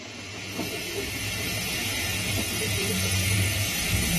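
O gauge model steam goods locomotive, an LNWR Super D, hauling its wagons: a steady hiss over a low hum and rumble of the running train, growing louder as it comes on.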